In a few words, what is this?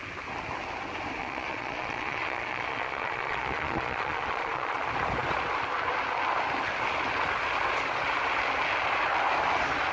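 road noise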